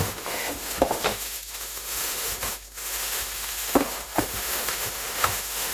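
Clear plastic bag rustling and crinkling as it is pulled and bunched off a keyboard, with a few sharper crackles along the way.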